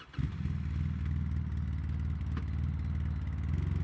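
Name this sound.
UTV engine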